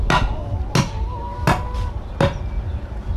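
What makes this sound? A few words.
wood chopping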